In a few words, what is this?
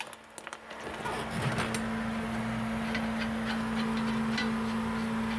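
hammer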